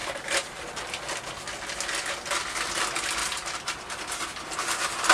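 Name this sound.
plastic bag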